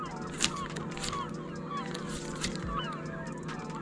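Many faint bird calls, short and overlapping, over a steady low hum.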